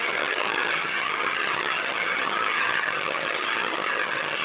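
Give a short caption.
Handheld hair dryer running steadily, blowing air through thick hair as it is dried and stretched.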